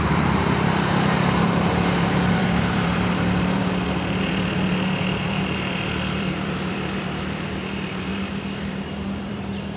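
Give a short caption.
Motor vehicles passing on a road, with a steady low engine hum throughout.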